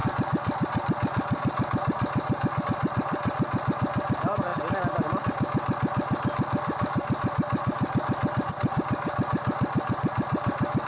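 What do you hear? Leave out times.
Honda single-cylinder air-cooled small engine running steadily at idle, an even, rapid pulsing beat.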